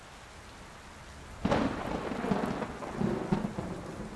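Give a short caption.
City street ambience in a heavy snowstorm: a steady hiss with low rumbling.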